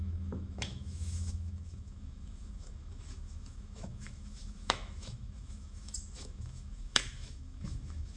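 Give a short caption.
Hand-shaping bread dough on a wooden board: soft scattered taps and knocks from a bench scraper and hands handling the dough.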